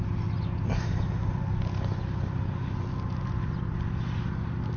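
Steady low drone of an engine running, with a faint steady hum over it and a single sharp click about half a second in.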